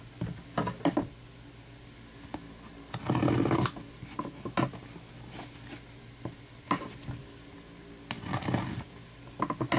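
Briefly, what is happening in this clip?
Cardboard shipping box being handled and opened by hand: scattered rustles, clicks and scrapes of cardboard.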